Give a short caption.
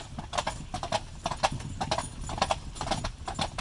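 Hooves of a pair of carriage horses clip-clopping steadily on a paved road.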